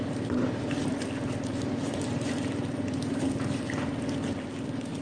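Gloved hand mixing small whole fish in a wet spice marinade in a plastic bowl: soft squelching of fish and sauce and rustling of the plastic glove, with one sharp knock less than half a second in, over a steady low hum.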